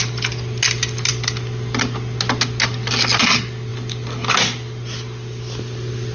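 Hard plastic clicks and clatter as a cassette is loaded into the open cassette well of a JVC KD-V44 deck, with a cluster of clicks about three seconds in and the cassette door snapping shut, the loudest click, about four seconds in. A steady low hum runs underneath.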